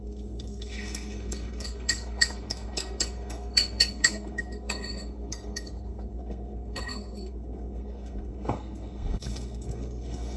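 Metal utensil clinking quickly against a dish while stirring or beating breakfast eggs and sausage, a rapid run of clinks for several seconds, then a few scattered clinks. From about nine and a half seconds in, a faint steady hiss of food frying in a pan.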